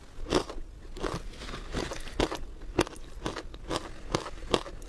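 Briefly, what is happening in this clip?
Shaved ice being bitten and chewed.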